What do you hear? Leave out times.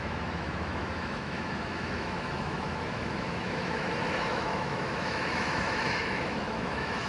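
Embraer ERJ 145 regional jet taxiing, its two rear-mounted turbofan engines running with a steady jet whine and rush.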